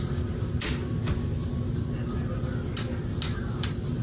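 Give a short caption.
Casino chips clicking against one another as they are split from a stack and set down on a craps table layout: irregular sharp clicks, about ten.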